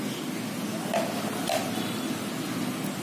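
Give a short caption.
Stainless steel kitchen tongs clinking and tapping against a ceramic bowl and the metal spoon in it, in irregular bursts of short clicks with brief ringing, as battered tilapia fillets are turned.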